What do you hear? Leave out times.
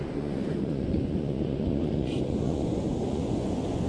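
Ocean surf breaking on a sandy beach, a steady wash that slowly swells and eases, with wind buffeting the microphone.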